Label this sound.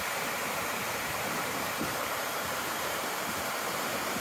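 river water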